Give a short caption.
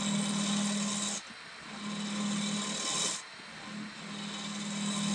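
Skew chisel cutting a dovetail recess into a laminated wooden platter spinning on a lathe: three passes of scraping, each with a steady low hum, each stopping abruptly when the tool comes off the wood.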